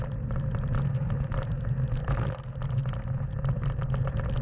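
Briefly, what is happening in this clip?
Mountain bike riding fast down a rough gravel trail: a constant loud rumble of tyres and wind on the handlebar-mounted camera, broken by frequent rattles and knocks as the bike clatters over stones.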